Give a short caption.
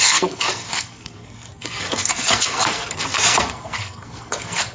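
Clicks, knocks and rustling of generator wheel parts being handled and fitted onto the axle.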